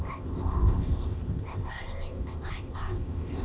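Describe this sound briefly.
Diesel engine and running noise of a Leyland Leopard PSU3R coach on the move, heard from inside the passenger saloon as a steady low rumble.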